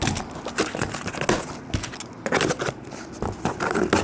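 Cardboard case being cut open with scissors and handled: a run of irregular crackles, scrapes and light knocks as the tape is cut and the cardboard flexes.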